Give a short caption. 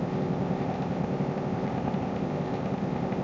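Interior of a 2012 Gillig BRT hybrid bus cruising at highway speed: its Cummins ISB6.7 diesel and Allison H 40 EP hybrid drive give a steady low drone mixed with road noise.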